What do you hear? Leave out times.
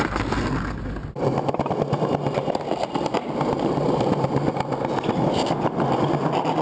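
Skateboard wheels rolling over rough pavement and asphalt, a continuous gritty rumble.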